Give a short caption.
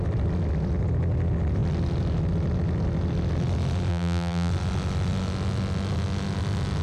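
1972 short-stroke 750 Norton Commando's parallel-twin engine at racing speed, heard from on board with wind rush. The engine note climbs as it accelerates.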